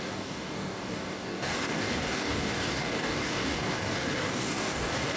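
Steady rushing noise, with no clicks or strikes, that steps up suddenly in level about one and a half seconds in, when a faint high steady tone joins it. A brighter hiss comes in near the end.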